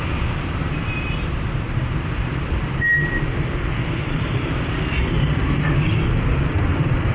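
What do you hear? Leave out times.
City street traffic: cars, taxis and motorcycles driving past in a steady rumble.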